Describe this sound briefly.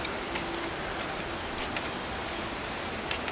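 Victorinox Swiss Army knife blade whittling a forked wooden branch: quiet cutting and scraping with scattered sharp clicks as the blade bites into the wood.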